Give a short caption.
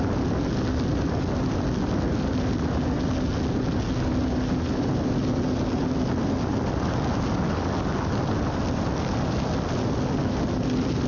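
Electric RC airplane in flight, heard from a camera under its wing: a steady rush of wind over the microphone with the low hum of the motor and propeller, which wavers slightly in strength.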